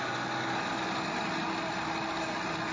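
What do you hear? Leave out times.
Fiat 640 tractor's diesel engine powering a rice thresher, running loud and steady together.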